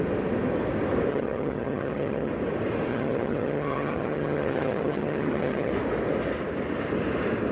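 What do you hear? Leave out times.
A freight train of tank cars rolling past at close range: a steady rumble of steel wheels on the rails.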